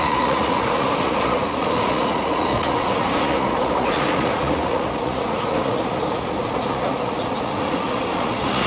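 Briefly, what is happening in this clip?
Commuter train running along the rails, heard from inside the carriage: a steady rumble.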